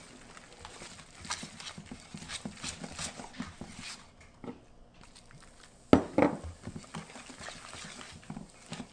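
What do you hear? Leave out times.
Beer batter being stirred briskly in a mixing bowl, the utensil clicking rapidly against the bowl.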